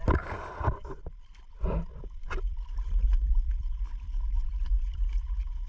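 Seawater sloshing and gurgling against rocks, with a steady low rumble on the microphone. A louder rush comes in the first second, and a few short knocks and scrapes follow.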